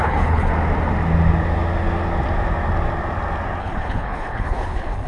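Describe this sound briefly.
A car passing close by.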